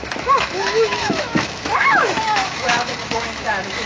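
A young child's high voice making wordless calls and squeals that rise and fall in pitch, with scattered light clicks.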